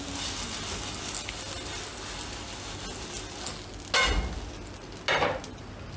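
Oil sizzling faintly under an uttapam frying in a nonstick pan, then two sharp clanks about a second apart a little past the middle.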